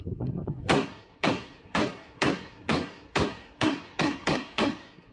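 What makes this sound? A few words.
shotgun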